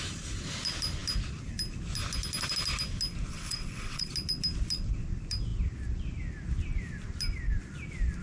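Low wind rumble on the microphone with a scatter of sharp, ringing clicks, a quick run of them about two and a half seconds in. From about five and a half seconds in, a series of short falling chirps.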